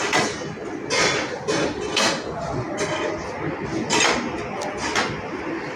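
Short-handled hoe blade scraping and chopping into a heap of soil mix, in about five separate strokes, the loudest about two seconds in.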